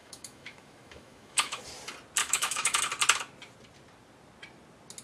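Typing on a computer keyboard: a few separate keystrokes, then a quick run of keys in the middle, then a few more single taps near the end.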